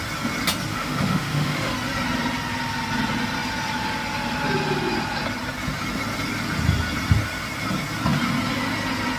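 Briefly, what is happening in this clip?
Electric vegetable grater running steadily as squash is pushed down its feed tube and grated. Its motor whine sinks in pitch several times.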